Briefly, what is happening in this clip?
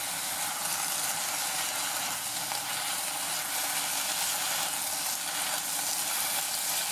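Sliced onion, potato and beef frying in a small stainless saucepan, a steady sizzle as chopsticks stir them.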